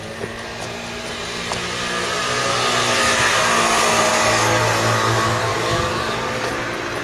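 A motor vehicle passing: its engine and road noise swell to a peak about three and a half to four and a half seconds in, then fade. A few footsteps near the start.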